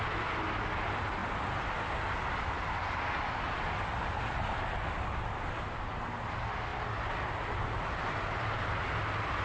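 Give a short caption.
Steady freeway traffic heard close up: tyre and engine noise of vehicles passing at speed, swelling and easing as they go by, over a low engine hum.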